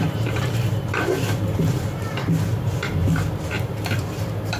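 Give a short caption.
Hands rolling a stack of dough sheets into a tight roll on a wooden board, with scattered light clicks and knocks.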